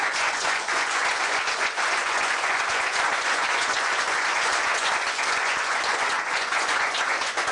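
A roomful of people applauding, a steady, dense clapping.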